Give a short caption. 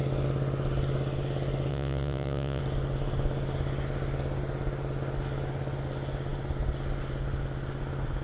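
Big articulated four-wheel-drive farm tractor's diesel engine running steadily with a deep, even drone.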